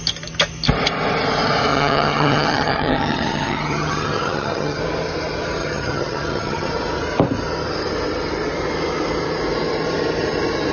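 Four quick sharp clicks as a spark striker lights a hand-held propane torch, then the torch flame burning with a steady hiss while it heats a copper joint for soldering. One sharp click stands out about two-thirds of the way through.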